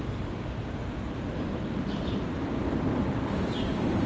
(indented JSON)
{
  "title": "Marshall Rd Pittsburgh, PA USA - Flight Path",
  "date": "2021-06-15 15:30:00",
  "description": "Binaural recording of a plane passing over (from right ear to left ear) on approach to Greater Pittsburgh International Airport... test with Sennheiser Ambeo Smart Headset",
  "latitude": "40.48",
  "longitude": "-80.02",
  "altitude": "324",
  "timezone": "America/New_York"
}